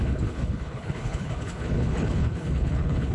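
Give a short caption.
A motorboat's engine running steadily as the boat cruises across the lake, a continuous low rumble.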